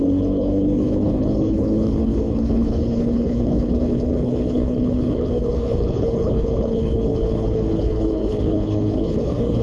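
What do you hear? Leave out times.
Dirt bike engine heard from the rider's seat, accelerating hard through three quick upshifts.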